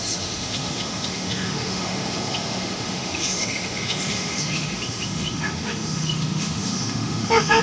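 Caged songbirds chirping, many short calls scattered throughout, over a steady low engine hum. A vehicle horn beeps faintly about six seconds in, then twice quickly near the end.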